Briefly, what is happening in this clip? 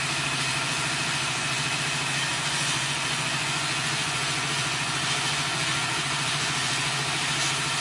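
CNC three-roll profile bending machine running as it rolls an aluminium profile into an arc: a steady, even motor hum with a few faint higher tones above it.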